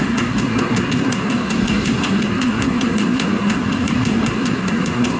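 Stiff brush stippling against a plastic model's surface: a quick, even run of light ticks, about six a second, over a steady low hum.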